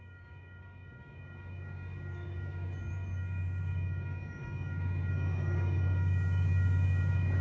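Caltrain passenger cars rolling past with wheel and rail noise, while the diesel locomotive's low engine rumble grows steadily louder as it approaches. A steady high tone holds unchanged throughout.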